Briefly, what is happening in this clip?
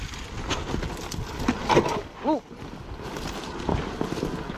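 Irregular crunching and knocking of loose rock and gravel on a steep trail.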